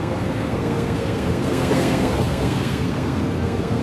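Ocean surf washing over a rocky shore, a steady wash with a wave surging up about two seconds in.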